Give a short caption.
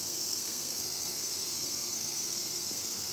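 A steady chorus of insects: an even, high-pitched buzz that does not let up, with a faint low hum underneath.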